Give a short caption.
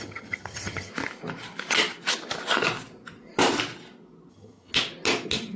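Fingernails tapping on a hard bar of soap in quick runs of sharp clicks, with short stretches of scratching and rubbing on its surface between them.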